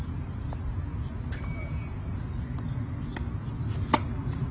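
Tennis racket striking the ball on a serve: a single sharp crack a little over three and a half seconds in, the loudest sound, with a few fainter ticks earlier. A steady low rumble runs underneath.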